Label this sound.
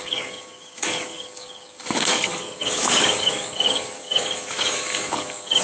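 chirping animal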